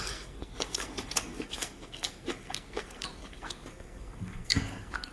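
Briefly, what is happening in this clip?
Close-miked eating of Schezwan chicken noodles: chewing and slurping, with many short sharp clicks throughout and a couple of longer slurps.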